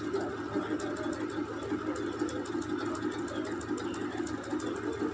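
A low, steady hum of room noise with faint scattered ticks.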